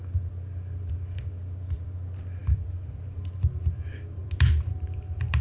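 Small scattered clicks and ticks of a screwdriver working screws and metal parts on an airsoft rifle gearbox, with one sharp click about four and a half seconds in, the loudest of them. A steady low hum runs underneath.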